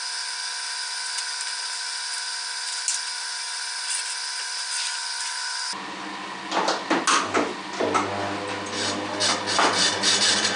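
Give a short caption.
Homemade disc sander driven by a 1.6 hp electric lawn mower motor starting up. After a few knocks.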